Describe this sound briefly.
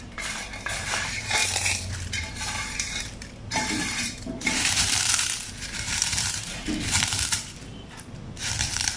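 Crisp fried rice chips crackling and crunching as a hand crushes them into small pieces in a glass bowl, in a run of short crunchy bursts with brief pauses between them.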